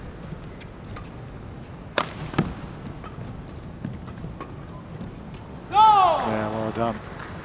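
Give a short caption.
Steady indoor arena hum between badminton points, with light racket strikes on a shuttlecock during a short rally.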